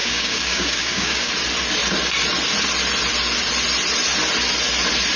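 Butternut squash cubes and bacon sizzling in the hot stainless inner pot of an Instant Pot, a steady frying hiss, while a spatula stirs them, with a few light scrapes and knocks against the pot around the second second.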